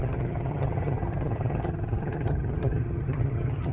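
Town street traffic: motorcycles and scooters running past over a steady engine hum, with faint clatter.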